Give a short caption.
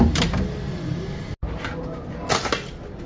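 Irregular sharp clicks and clacks of 3D-printed plastic parts and the flexible steel build plate being handled, as freshly printed parts are popped off the textured PEI plate.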